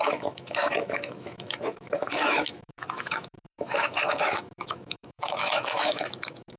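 Crinkling and rustling of plastic and foil packaging as booster packs and accessories are lifted out of a trading-card Elite Trainer Box. The crinkling comes in bursts with a few brief pauses.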